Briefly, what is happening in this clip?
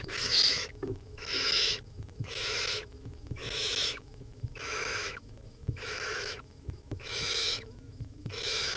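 Barn owl nestling's begging calls.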